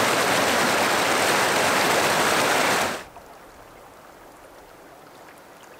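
Mountain creek rushing and splashing over rocks, a steady full-range water noise. It cuts off suddenly a little over two and a half seconds in, leaving only a faint water sound.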